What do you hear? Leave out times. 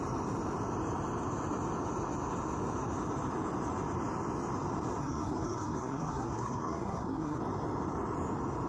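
Garden torch burning with a steady, even rush of flame, firing into the tube of a small cast-ceramic forge.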